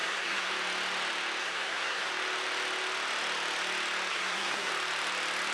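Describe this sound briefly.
Modified garden tractor engine running hard at steady high revs, under load as the tractor drags a weighted stoneboat sled.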